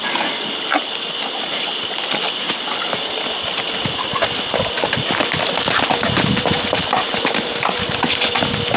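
Hooves of a mare and her foal walking on hard, dry dirt: irregular clopping steps, sparse at first and thicker and louder from about halfway in.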